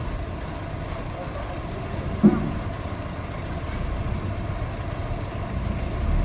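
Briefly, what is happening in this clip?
Diesel dump truck engine running as the truck reverses onto the fill.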